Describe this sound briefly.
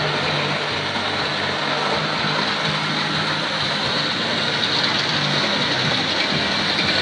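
Model railway train running around the track: the steady whirr of a small electric locomotive motor with the hiss of wheels on the rails, the low hum shifting in pitch now and then.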